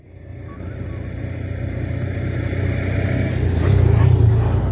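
An engine running steadily with a low hum, fading in from silence and growing louder, loudest about four seconds in.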